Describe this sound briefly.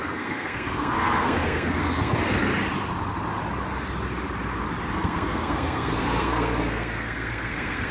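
Street traffic: cars passing by one after another, the sound swelling and fading with each pass.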